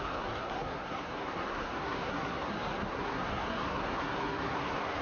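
Heavy rain pouring onto a road, a steady, even hiss of downpour on wet asphalt, with passing cars' tyres swishing through the water.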